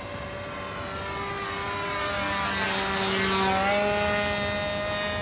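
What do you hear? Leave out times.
O.S. 25 FX two-stroke glow engine of a radio-control high-wing model plane running steadily in flight.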